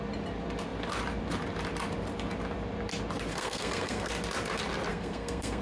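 Raisins being tipped from a plastic bag into a bowl: scattered clicks and bag crinkling, with a dense run of crackles a little past the middle.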